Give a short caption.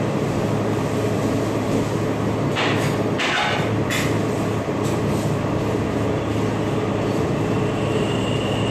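Steady hum of an ice cream roll machine's refrigeration unit, with metal spatulas scraping and knocking on its frozen steel pan. The knocks are scattered.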